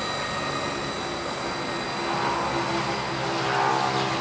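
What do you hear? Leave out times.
KOMO VR508 Mach II CNC router running with a steady mechanical whir.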